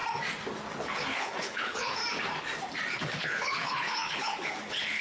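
Laughter and giggling, in many short high-pitched peals that rise and fall.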